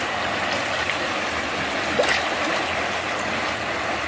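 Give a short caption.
Fast-flowing river water rushing steadily around a wader, with a couple of brief knocks.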